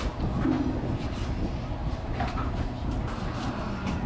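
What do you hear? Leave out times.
Cleaver chopping a raw chicken on a wooden chopping block: irregular sharp knocks of the blade striking the wood.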